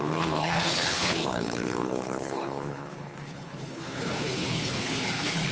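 Motorcycle engine revving up and down as the bike runs around a dirt track, its pitch rising and falling with the throttle. It fades briefly about three seconds in, then grows louder again as the bike comes closer. The engine is being tested and is not taken flat out because of small problems.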